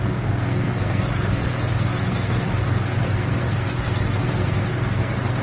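Red felt-tip marker scribbling quickly back and forth on paper, colouring in a small shape: a faint, rapid scratching that starts about half a second in and dies away near the end. A low steady hum lies underneath.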